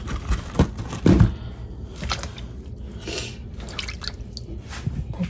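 Water splashing and dripping as raw pig tongue and ears are rinsed by hand in a plastic bowl of water, with one sharp knock about a second in.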